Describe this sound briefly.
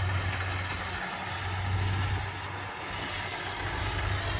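Engines of rice-harvest machines running steadily with a low hum that swells and eases in loudness: a tracked rice-sack carrier close by and a Kubota DC-70 combine harvester cutting rice farther off.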